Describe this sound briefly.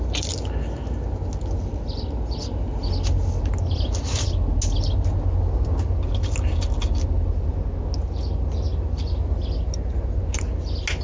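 Scattered clicks and light metallic taps of small parts and tools being handled.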